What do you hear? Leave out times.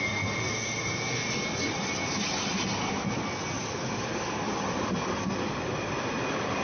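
Koleje Śląskie EN75 (Stadler FLIRT) electric multiple unit pulling out of the station, its running noise steady.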